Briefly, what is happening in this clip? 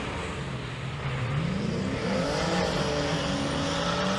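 Drift cars' engines revving as they slide through corners, heard from a distance.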